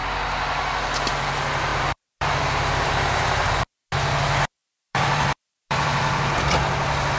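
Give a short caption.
Oshkosh M1120A2 HEMTT 8x8 truck's diesel engine running steadily.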